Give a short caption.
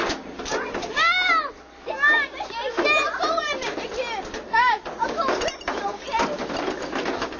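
Several children's voices shouting, calling and squealing over one another at play, with many high calls that rise and fall in pitch.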